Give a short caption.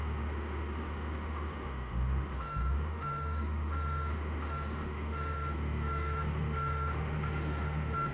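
Komatsu D31EX crawler bulldozer running.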